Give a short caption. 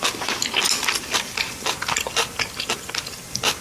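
Close-miked eating sounds: a person chewing and crunching food.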